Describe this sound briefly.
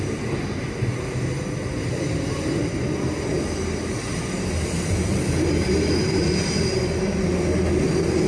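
RER C double-deck commuter trains in an underground station: a steady rumble of the cars on the track.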